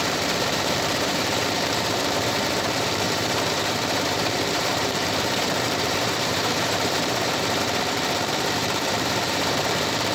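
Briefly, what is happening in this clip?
Paddy thresher at work.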